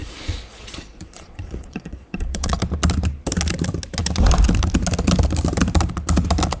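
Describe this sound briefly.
Typing on a computer keyboard: three bursts of rapid key clicks.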